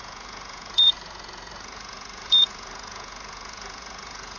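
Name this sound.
countdown beep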